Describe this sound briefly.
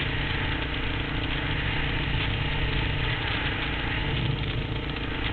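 Honda dirt bike engine running steadily while riding a dirt track, its note heard under a steady rushing noise.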